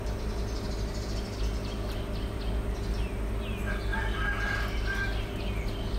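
Rabbits nibbling leafy greens and carrot, faint crunching ticks, over a steady low hum. About four seconds in, a short pitched animal call from something off-screen.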